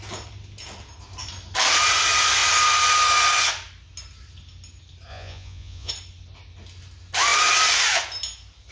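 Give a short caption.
Air impact wrench run in repeated short bursts.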